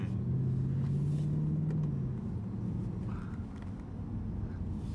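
Mercedes-Benz C63 AMG's V8 heard from inside the cabin, pulling with a slightly rising note for about two seconds, then easing back to a lower, steady drone.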